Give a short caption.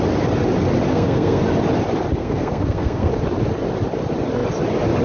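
Steady, loud background din of a busy exhibition hall, an even rumbling noise with no distinct voices or events.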